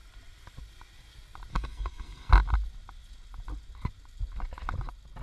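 Handling noise from a carried camera while walking: irregular knocks and clicks over a low rumble, the loudest knock about two and a half seconds in.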